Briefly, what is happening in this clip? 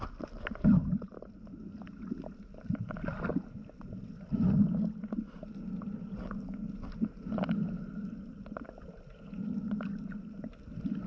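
Water heard underwater, just below the surface.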